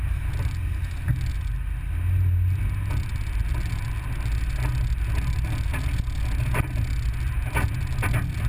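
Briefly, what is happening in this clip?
A vehicle driving along a gravel road, heard from inside the cab: a steady low engine and road rumble.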